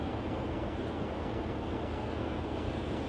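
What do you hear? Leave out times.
Class 33 diesel-electric locomotive D6515's Sulzer eight-cylinder engine idling, a loud, steady sound with a low hum running through it.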